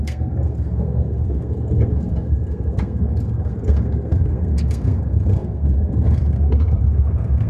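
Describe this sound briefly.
Pickup truck driving on a dirt road, heard from the open bed: a steady, loud low drone of engine, road and wind buffeting the microphone, with scattered sharp knocks and rattles throughout.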